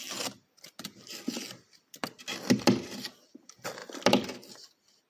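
Fingers tearing and picking at the paper face of thin sheetrock and the brittle, dried-out papery nest behind it: irregular dry crackling, scratching and tearing, in several short bursts.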